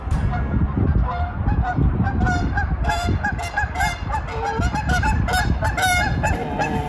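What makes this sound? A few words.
goose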